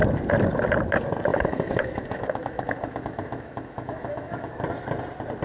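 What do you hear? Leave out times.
Handling and movement noise of a paintball player on the move with his marker.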